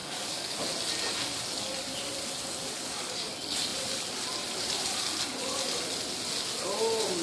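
Water from a garden hose splashing onto a wet tiled floor as a steady, even hiss.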